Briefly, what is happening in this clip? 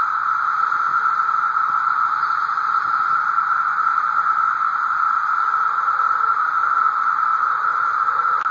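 Dense chorus of periodical cicadas (Brood II, 17-year cicadas) singing all together: one steady, even drone with no breaks.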